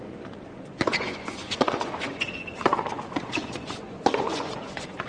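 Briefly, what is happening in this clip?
Tennis rally on a hard court.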